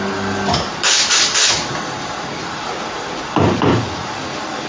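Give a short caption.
Expobar Carat espresso machine humming steadily.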